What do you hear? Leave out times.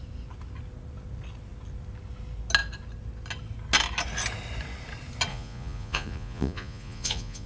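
Spoons and forks clinking and scraping on china plates as people eat.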